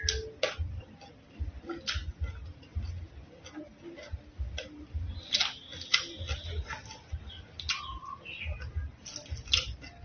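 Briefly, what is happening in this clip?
Close-miked chewing of crispy fried frogs: irregular crunches, crackles and wet mouth clicks.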